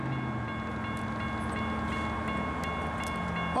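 Railroad crossing warning bell ringing steadily as the crossing signals activate, a high ringing tone with a lower steady drone beneath it.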